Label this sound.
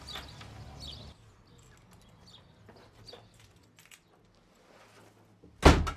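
door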